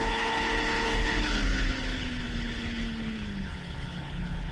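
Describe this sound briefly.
Arctic Cat snowmobile running at speed, its engine pitch climbing and dropping back several times as the throttle is worked.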